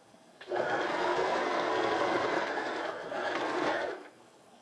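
Domestic electric sewing machine stitching a seam in cotton knit fabric. It starts about half a second in, runs steadily, slows briefly and speeds back up, then stops about a second before the end.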